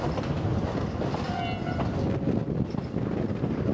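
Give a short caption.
Konan Railway Owani Line electric train running, heard from inside the car at an open window.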